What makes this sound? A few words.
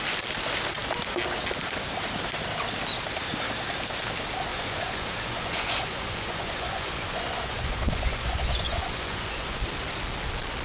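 wind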